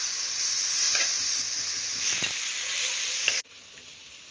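Shredded cabbage, carrot and capsicum sizzling in hot oil in a non-stick kadai on medium heat while being stirred and tossed with a steel spoon, with a few clinks of the spoon against the pan. The sizzling cuts off suddenly about three and a half seconds in, leaving a low background and one sharp click near the end.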